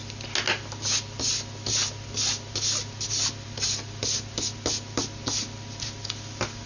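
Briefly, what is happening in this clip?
Rubber eraser scrubbed back and forth on drawing paper, erasing pencil guidelines.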